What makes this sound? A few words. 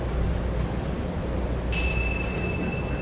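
hand cymbals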